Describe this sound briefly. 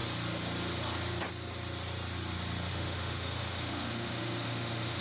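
Steady machine-room din from running refrigeration equipment: a constant low hum under a hiss.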